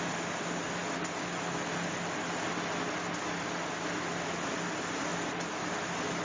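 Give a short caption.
Gravity-feed spray gun hissing as it sprays paint, over a steady fan-like hum.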